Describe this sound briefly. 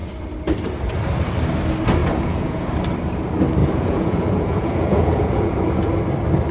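London Underground train running with a steady low rumble and rail clatter.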